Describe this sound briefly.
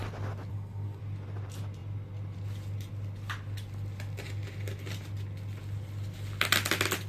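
Plastic mailer wrapping being cut and torn open by hand.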